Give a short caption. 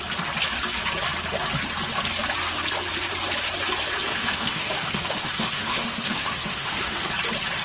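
Water draining down into a street storm drain through its curb-inlet grate: a steady hiss flecked with tiny ticks.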